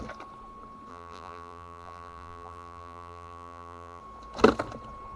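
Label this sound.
water splash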